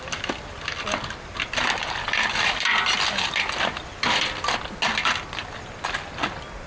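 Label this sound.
wok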